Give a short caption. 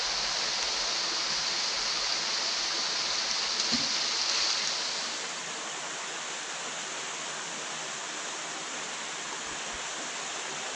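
Steady rushing of water pouring over a small canal weir.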